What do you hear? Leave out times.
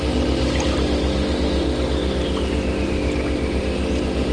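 A mountain stream rushing over rocks and small cascades, blended with a low, steady, evenly pulsing ambient drone of held tones.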